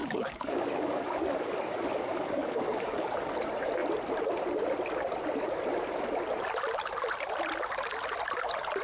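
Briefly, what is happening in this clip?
Many birds calling over one another in a dense, continuous chatter.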